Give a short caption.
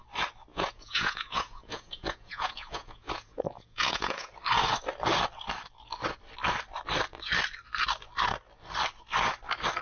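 Frost-covered ice cubes being bitten and chewed close to a clip-on microphone: a dense run of sharp crackling crunches.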